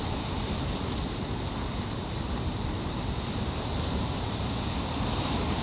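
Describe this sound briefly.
Rough sea surf breaking and washing in over rocks: a steady roar of waves with a deep rumble.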